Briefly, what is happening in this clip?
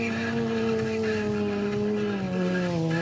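Sport bike engine held at high revs through a stunt.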